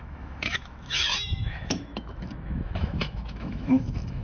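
Tools being handled: scattered knocks and clicks, with a scraping metallic rasp and a brief ringing about a second in.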